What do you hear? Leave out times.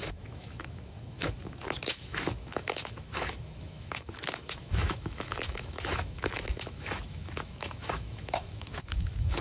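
Soft clay slime being kneaded, folded and pressed by fingers, giving many sharp, irregular clicks and pops from squeezed air pockets.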